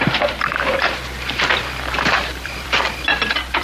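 Scattered light clinks and knocks of plates and cutlery, with a few footsteps, over a steady low hum.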